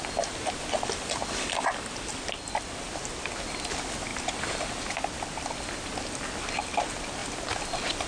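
Chewing and biting sounds, a scatter of short clicks and crunches, over a steady background hiss.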